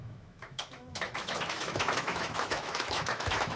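Audience applause: after a brief hush, many hands start clapping about half a second in and keep up a dense, even clapping.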